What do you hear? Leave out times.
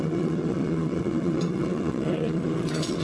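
Steady low machine drone in the smithy.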